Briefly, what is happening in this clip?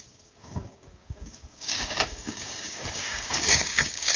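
Footsteps scrambling over rock and through dry grass.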